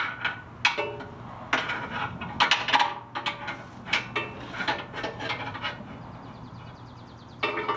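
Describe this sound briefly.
Metal clinking and knocking in irregular bursts as a long bar with a nut on it and a bolt are worked by hand into a pickup truck's frame rail.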